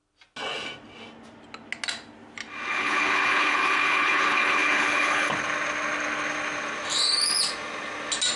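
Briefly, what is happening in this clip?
Metal shop sounds at a power hammer's tooling. There are scattered metal clicks and knocks.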